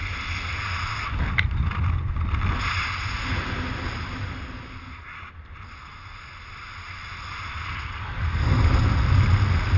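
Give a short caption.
Wind rushing and buffeting over a helmet camera's microphone as a skydiver descends under an open parachute canopy, gusting and easing.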